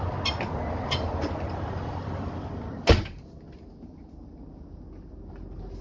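A door shutting with one sharp thump about two and a half seconds in. A steady rumbling background with a few light clicks before it drops away after the thump.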